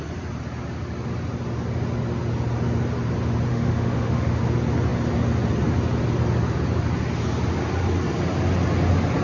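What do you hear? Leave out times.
MTU 12V4000 V12 diesel engine of a Kohler 1500 kW generator set running at steady speed under load on a resistive load bank, a deep even hum with a low drone.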